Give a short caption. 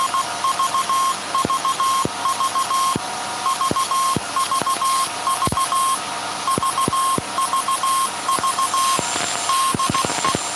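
Morse code message sent by the 1924 Alexanderson alternator transmitter SAQ: a beeping tone keyed on and off in short and long elements, over the steady noise of the running alternator, with repeated sharp clicks.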